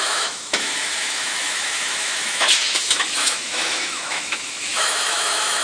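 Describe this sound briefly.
Plastics-processing machinery running through repeated cycles.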